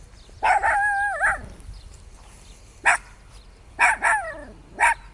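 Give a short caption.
Small dog barking at a stranger, guarding its yard.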